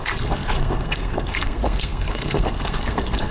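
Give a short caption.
Cooked sea snail shells being handled with gloved hands, clicking and clacking irregularly as they knock together and against the platter.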